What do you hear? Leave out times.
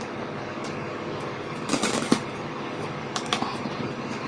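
Small eating noises: a few scattered clicks and crackles as rye toast is torn and a spoon taps and scrapes an enamel pan.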